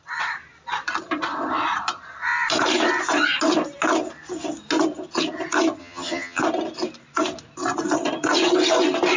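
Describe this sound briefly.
A steel spoon stirring a thick mixture in an aluminium kadai, scraping and clinking against the pan in irregular strokes.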